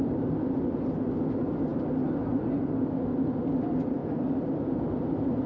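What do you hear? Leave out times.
Steady cabin drone of an Airbus A320-214 in flight, heard at a window seat: its CFM56 turbofans and the rushing airflow make an even, unbroken noise with a low hum running through it.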